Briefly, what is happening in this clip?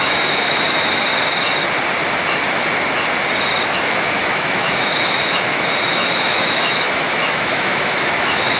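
Heavy rain and a rushing river: a steady, dense hiss of water, with a high thin trill that keeps starting and stopping over it.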